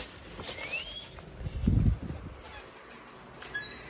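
Hotel room door with a keycard lock being unlocked and pushed open: a short faint rising chirp about a second in, then a cluster of low, heavy thumps about two seconds in as the door swings and is handled.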